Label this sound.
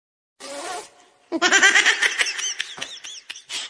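laughter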